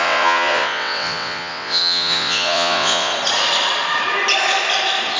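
Basketball game sound in an echoing gym: a ball bouncing on the hardwood floor, sneakers squeaking in short high chirps throughout, and players' indistinct shouts.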